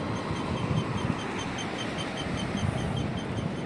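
Steady low rumble of a stalled mountain-road traffic jam, with a faint high chirp repeating about four to five times a second.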